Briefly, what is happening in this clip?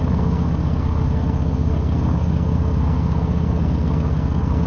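Harley-Davidson V-twin motorcycle engine running steadily while riding on the road, heard from the bike with some wind noise.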